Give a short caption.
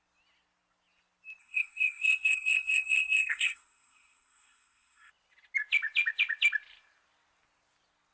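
Small songbird singing three short phrases, each a quick run of repeated high chirping notes.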